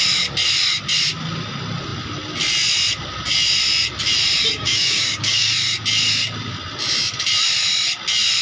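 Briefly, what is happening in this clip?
Bench grinder's thin abrasive disc grinding teeth into a steel hand saw blade.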